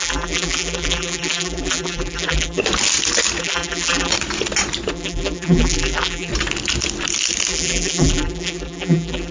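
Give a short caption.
A person eating close to the microphone.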